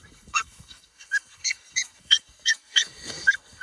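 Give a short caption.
A litter of F1B mini goldendoodle puppies whining and yipping.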